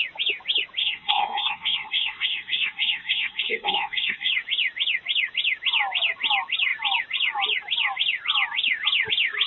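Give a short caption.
Car alarm wailing in the distance.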